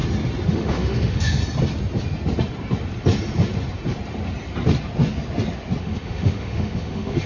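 Siddeshwar Express passenger train running on the track: a steady low rumble with the wheels clattering over rail joints in irregular knocks. The sound cuts out for an instant near the end.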